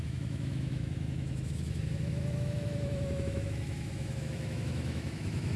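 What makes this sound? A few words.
motor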